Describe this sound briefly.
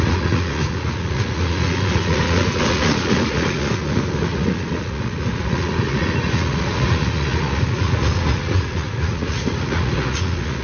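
Freight train of CSX open-top hopper cars rolling past close by: a steady heavy rumble of steel wheels on rail, with rapid clicking and clatter as the wheels cross the rail joints.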